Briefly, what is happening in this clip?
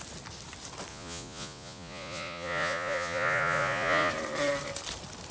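Sheep bleating.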